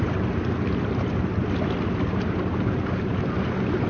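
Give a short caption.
Helicopter destroyer JS Kaga's engines running with a steady low hum as the ship moves under way, with wind noise on the microphone.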